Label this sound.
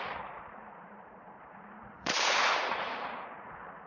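pistol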